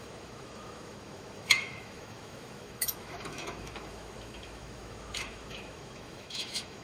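Sharp metallic clicks and taps from a small wrench working the nut of an exhaust gas temperature probe's compression fitting on the exhaust pipe. One loud click comes about one and a half seconds in, followed by a few fainter, spaced-out clicks.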